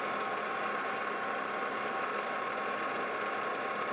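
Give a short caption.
Lodge and Shipley metal lathe running under power through a threading pass.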